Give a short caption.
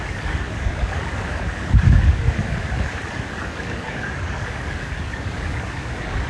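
Water rushing and lapping along the hull of a small boat cruising down a canal.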